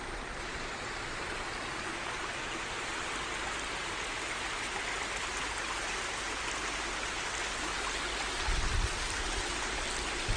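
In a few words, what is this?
stream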